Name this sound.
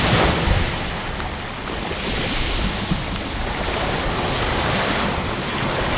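ocean waves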